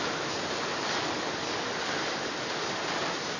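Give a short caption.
Steady, loud noise of corrugated pizza-box printing and die-cutting machines running.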